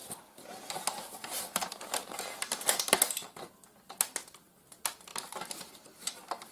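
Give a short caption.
Sheet-metal chassis and plastic parts of a broken Blu-ray player clicking, rattling and scraping as it is handled and pulled apart by hand.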